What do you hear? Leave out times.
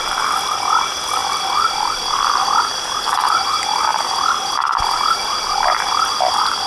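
Forest ambience of a frog chorus.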